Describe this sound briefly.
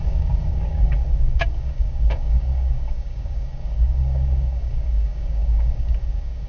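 Off-road 4x4's engine and drivetrain running, heard from inside the cab as it drives slowly through brush on a trail: a low, steady drone.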